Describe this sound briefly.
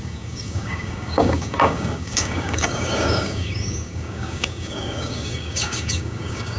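Flint pieces knocking against each other and against the wooden rail as they are handled.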